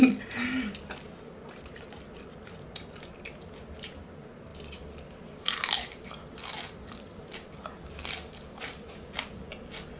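Close-up crunching and chewing of a deep-fried salt and pepper shrimp head stuffed with garlic: irregular crisp cracks of the fried shell, with one sharp, loud crunch about five and a half seconds in. A short burst of voice comes at the very start.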